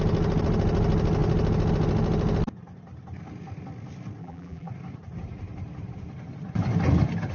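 Fishing boat's engine running steadily under way, then cut off abruptly about two and a half seconds in, leaving quieter harbour background. A brief louder noise comes near the end.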